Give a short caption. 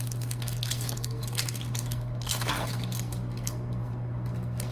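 A foil card-pack wrapper being torn open and crinkled.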